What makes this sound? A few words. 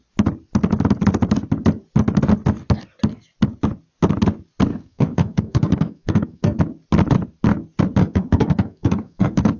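knocking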